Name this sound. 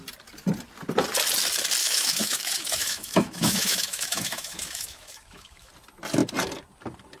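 fish splashing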